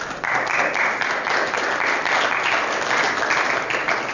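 Audience applauding, a dense patter of clapping that fades away near the end.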